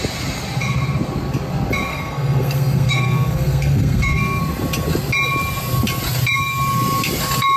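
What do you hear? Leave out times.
Metra commuter train arriving, its cab car's warning bell ringing steadily, under the low rumble of the train.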